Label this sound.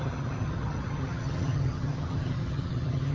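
traffic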